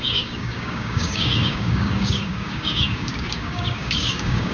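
A bird chirping repeatedly, short high calls about once a second, with one sharp click near the end.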